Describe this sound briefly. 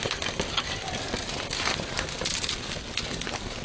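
Sharp, irregular crackles and clicks with some crumpling, from a campfire being lit with damp wood and kindling.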